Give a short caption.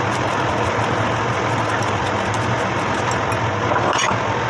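Wire whisk beating a liquid egg batter in a ceramic bowl, over a steady mechanical hum like a motor or fan.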